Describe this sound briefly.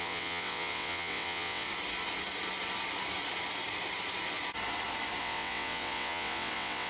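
Sawmill band saw running steadily with a continuous whooshing noise, its blade cutting lengthwise through a large mahogany log.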